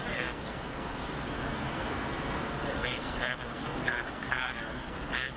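Steady engine and road noise heard from inside a vehicle's cabin, with a man's voice speaking briefly a few times over it.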